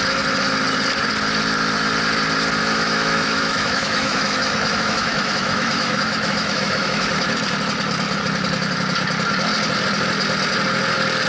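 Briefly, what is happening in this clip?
Lambretta SX200 scooter's two-stroke single-cylinder engine running under way over a steady hiss.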